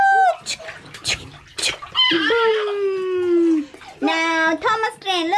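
A young child's high-pitched wordless voice calling out, with one long call that falls in pitch, and bath water splashing between the calls.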